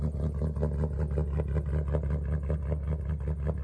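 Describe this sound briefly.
Cammed, tuned 6.0-litre V8 petrol engine of a Chevrolet Silverado 2500HD running just after a cold start, heard at the exhaust, at a steady fast idle with the lumpy, choppy beat of the aftermarket cam.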